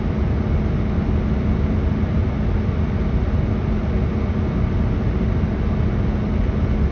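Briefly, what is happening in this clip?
Air vent blowing steadily: a constant rush of air with a low rumble and a faint steady hum running under it.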